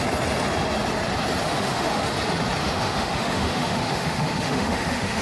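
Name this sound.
train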